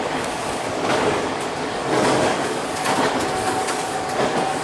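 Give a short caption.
TTC T-1 subway train running, heard from inside the lead car as it pulls out: a steady rumble of wheels on rail with several sharp clacks over the track.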